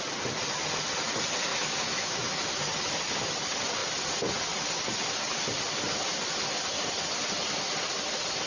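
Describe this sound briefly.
Prawns frying in a pan with ginger and oyster sauce, a steady sizzle.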